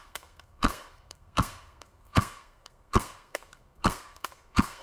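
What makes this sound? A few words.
airsoft pistol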